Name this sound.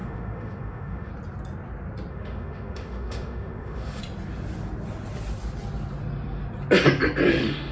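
cough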